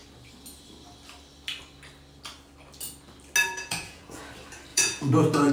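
Spoons and chopsticks clinking against ceramic soup bowls during a meal of noodle soup: a few light clinks, then two louder, briefly ringing clinks about three and four and a half seconds in. A voice starts near the end.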